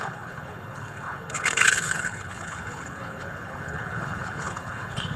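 Steady low street-traffic rumble, with a brief crackly crunch about one and a half seconds in as crisp fuchka (puri) shells are crumbled by hand over a plate.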